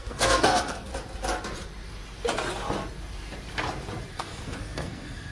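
A whole roast lamb being pulled apart by hand on a steel tray: a series of short scrapes and knocks, roughly one a second, the loudest about half a second in.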